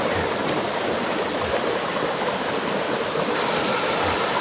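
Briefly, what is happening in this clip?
Small river rushing over little waterfalls: a steady, even rush of water.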